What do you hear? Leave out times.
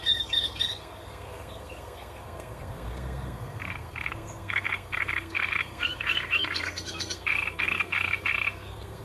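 A chorus of frogs croaking.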